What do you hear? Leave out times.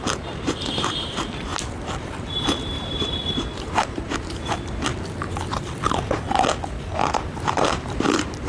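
Close-miked crunching and chewing of hard, dry clay lumps.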